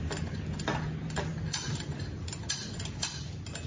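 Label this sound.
metal clinks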